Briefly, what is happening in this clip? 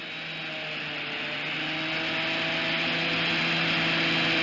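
Husqvarna 316E corded electric chainsaw running and cutting through logs.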